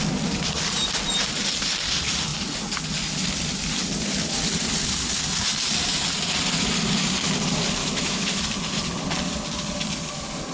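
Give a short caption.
Footsteps crunching and rustling through dry leaf litter at a steady walk, with many small crackles.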